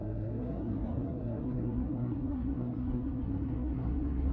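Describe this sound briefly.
Yamaha WR155 dirt bike's single-cylinder engine running hard off-road. Its pitch dips and climbs back several times as the throttle is eased and reopened.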